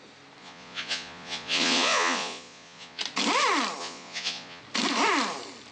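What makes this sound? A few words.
power tool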